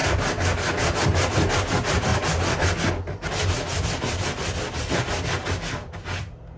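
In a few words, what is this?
sanding sponge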